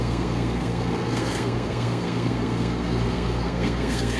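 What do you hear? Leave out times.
Metal spatula scraping and pushing frozen ice cream across a chilled steel pan, rolling it up.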